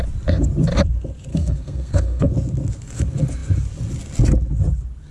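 Scattered clicks, knocks and rustles of hands handling drip-irrigation tubing and a small plastic sprinkler head being set into the ground, over an uneven low rumble. The rumble eases off near the end.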